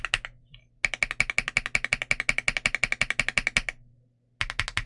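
Fast typing on an Ajazz AC100 mechanical keyboard with Butter Ice Cream linear switches and double-shot PBT Cherry-profile keycaps: a rapid string of key clacks, broken by two short pauses.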